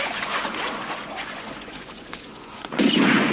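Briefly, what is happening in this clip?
Burning dry grass.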